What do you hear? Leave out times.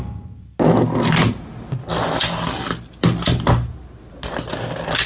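3D-printed plastic magnetic construction tiles being fitted together on a desk: about six sharp, irregular clicks as the tile edges snap together, with short rustles of plastic sliding between them.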